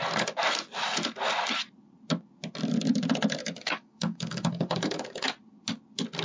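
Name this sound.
magnetic balls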